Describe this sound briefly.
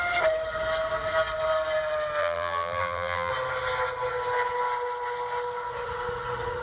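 High-revving racing car engine screaming at a high pitch as the car laps the circuit.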